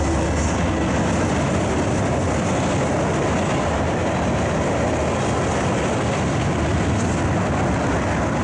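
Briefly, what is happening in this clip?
Norfolk Southern freight train passing.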